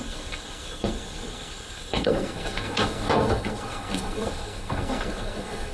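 Slow footsteps climbing stairs, about one step a second, then a quicker run of louder knocks and thuds a little over one and a half seconds in, the loudest about halfway through.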